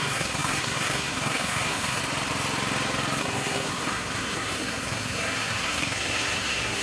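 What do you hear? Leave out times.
Air compressor running steadily with a low hum, with the hiss of a gravity-feed spray gun laying clear coat over car paint.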